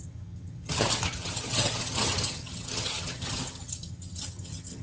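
Crinkling and rustling of a bag being rummaged through, starting about a second in, with a short lull near the end.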